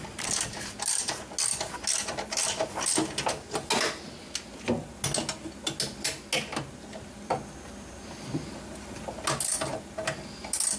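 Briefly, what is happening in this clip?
Hand ratchet clicking in quick runs of strokes with short pauses as a large oil cooler bolt is backed out.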